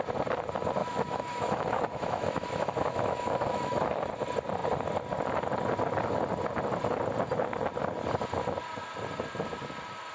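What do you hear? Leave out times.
NH26 engine lathe running, turning a long shaft, with a steady high tone over a rattling, grating noise.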